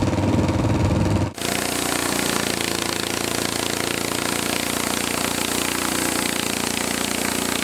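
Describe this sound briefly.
Wood-Mizer LT15 portable band sawmill's engine running steadily.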